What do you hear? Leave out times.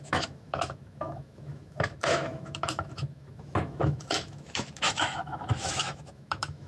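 A small screwdriver prying at the clips that hold an LED floodlight's clear lens in its housing: irregular sharp clicks and taps with short stretches of scraping as the clips are pushed out and the lens is worked loose.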